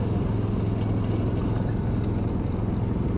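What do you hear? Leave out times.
Miniature train running with a steady, even engine drone and a low hum, heard from one of its riding cars.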